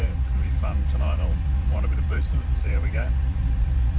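Turbocharged Nissan Pulsar N12 (E15ET 1.5-litre four-cylinder) engine idling steadily, heard from inside the car, running on a roughly 50/50 E85 and 98 blend with the injector trims raised; the idle has picked up a bit and the mixture reads slightly rich. A voice speaks indistinctly over it.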